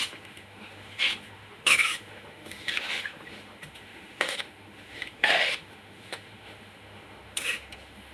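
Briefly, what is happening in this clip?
Metal slotted spatula stirring and scraping boiled black chickpeas around a wok, in irregular strokes.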